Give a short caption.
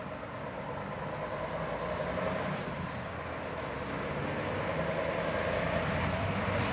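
Scania R520 truck's V8 diesel engine running as the truck drives up and manoeuvres.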